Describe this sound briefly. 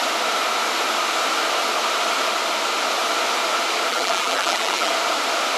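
Orenda OTF-3 industrial gas turbine, an aeroderivative of the Orenda Type 14 turbojet, running steadily at about 7,400 rpm on a test stand: a loud, even rushing noise carrying two steady tones.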